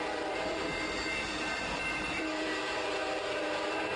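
Passenger train horn held in a steady chord as the train runs past, over the low rumble of the train.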